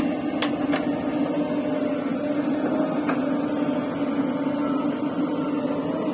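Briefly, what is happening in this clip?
JCB 3DX backhoe loader's diesel engine running steadily under load while the backhoe arm digs and lifts a bucket of soil.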